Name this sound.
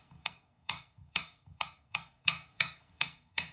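knife chopping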